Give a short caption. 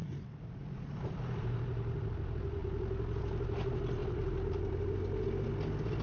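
Pickup truck on the road: engine and road rumble in the cab.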